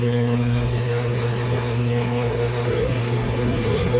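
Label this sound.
hum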